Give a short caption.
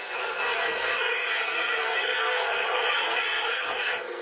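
Bench disc sander running while a piece of brass tubing is pressed against the sanding disc: a rasping grind over the motor's steady hum.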